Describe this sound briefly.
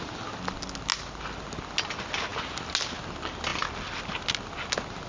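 Irregular sharp clicks and light knocks, about six in all.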